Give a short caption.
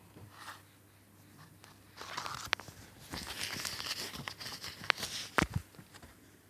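Rustling and crinkling of a thin bag or cloth handled close to a phone's microphone, with a few sharp knocks, as a hand reaches down to pick up a toad.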